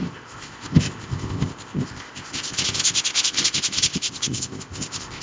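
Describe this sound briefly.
Fingers rubbing and scrunching hair against the scalp close to the microphone: a crackly, scratchy rustle that comes and goes in bouts.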